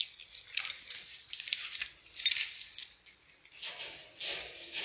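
Irregular rustling and short light clicks: handling noise of a hand-held camera being moved about.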